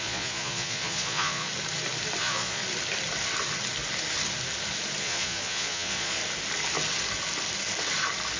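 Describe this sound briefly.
Diced carrots sizzling in oil in a non-stick pan while being stirred with a wooden spatula, with occasional clicks of the spatula against the pan.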